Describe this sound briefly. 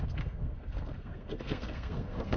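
Wind rumbling on the microphone aboard a small fishing boat at sea: a steady, loud low rumble with many irregular clicks and knocks over it.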